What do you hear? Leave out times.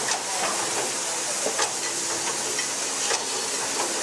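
Class 52 steam locomotive 52 1360-8 with a steady hiss of escaping steam. It sounds its steam whistle.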